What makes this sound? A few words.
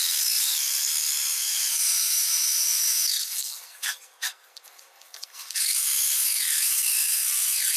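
power drill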